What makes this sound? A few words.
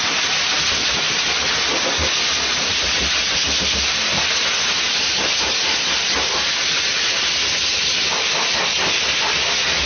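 blow dryer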